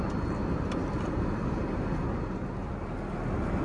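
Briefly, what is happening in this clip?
Steady cabin noise of a Boeing 787-9 airliner in flight: an even rush of airflow and engine drone.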